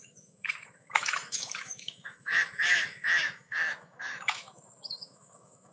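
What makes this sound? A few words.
bird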